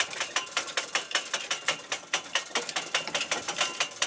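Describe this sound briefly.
Anchor chain being hove in by hand on a tall ship's windlass: rapid, regular clicking that keeps up a steady beat.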